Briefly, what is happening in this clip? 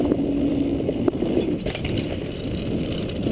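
Mountain bike riding downhill on a dirt trail: knobby tyres rumbling over dirt, wind buffeting the microphone, and knocks and rattles from the bike over bumps.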